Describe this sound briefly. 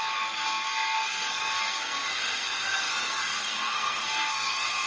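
Steady mechanical noise of workshop machinery running, with a faint whine and no clear rhythm.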